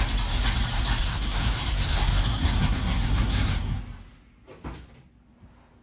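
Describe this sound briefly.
1975 Chevrolet Nova's engine running as the car rolls in and idles.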